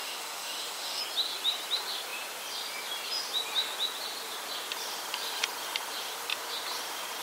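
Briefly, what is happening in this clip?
Small birds chirping in short repeated bursts throughout, over a faint steady background hiss.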